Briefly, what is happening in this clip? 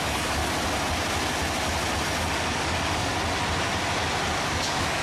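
Sawmill machinery running steadily: a loud, even mechanical din with a low hum underneath and no breaks.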